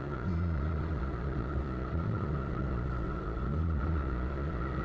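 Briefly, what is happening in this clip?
Motor scooter running steadily along the road, its engine and road noise mixed with a low rumble of wind on the microphone and a steady high whine.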